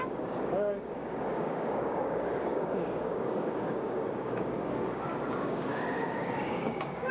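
Steady din of many children's voices and shouts in a busy indoor play area, with a few short high-pitched calls near the start and again near the end.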